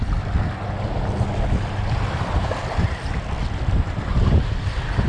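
Wind buffeting the microphone, with small waves washing and splashing against shoreline rocks.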